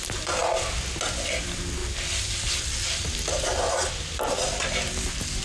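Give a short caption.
Crab masala sizzling as it fries in a metal pot, stirred with a perforated metal ladle: a steady frying hiss with repeated irregular scraping strokes and sharp clicks of metal on the pot.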